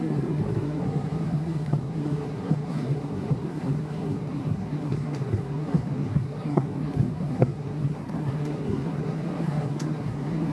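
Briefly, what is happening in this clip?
Cabin noise of an Airbus A319 airliner slowing down on a wet runway after landing: a steady low rumble from the aircraft rolling on its landing gear and the engines running, with small irregular bumps.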